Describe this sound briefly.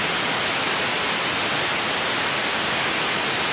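Steady, even hiss like static, unchanging in level, with no engine, wind gusts or water sounds standing out.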